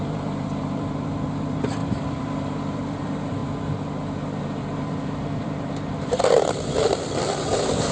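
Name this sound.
bale wrapper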